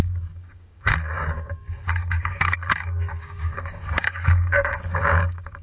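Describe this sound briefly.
Handling noise on a camera mounted on an Airrow bow.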